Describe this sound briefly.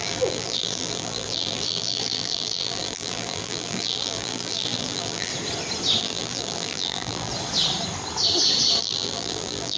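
Dry bamboo leaves and twigs crackling and rustling in short, scattered bursts as a baby macaque moves and forages through the leaf litter, with a few sharper snaps, over a steady high-pitched hum.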